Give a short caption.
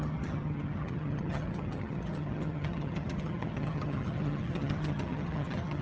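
LGB Stainz model steam locomotive with log wagons running along garden-railway track.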